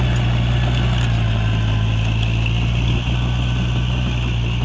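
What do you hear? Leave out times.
Heavy diesel engine of earth-moving equipment running, its pitch dipping and recovering several times as the load changes.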